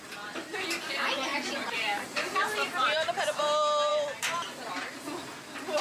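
Several women's voices chattering over one another, with one voice holding a drawn-out call about three and a half seconds in.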